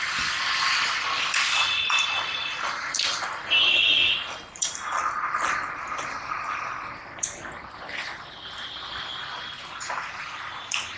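Bare fingers squishing and kneading wet rice and curry on a steel plate, with sharp clicks of the fingers and nails against the metal. A brief high squeak comes about three and a half seconds in.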